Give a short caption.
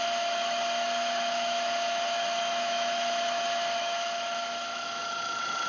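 1977 Ikeda RM-1375 radial arm drill's spindle drive running at a low spindle speed with a steady whine.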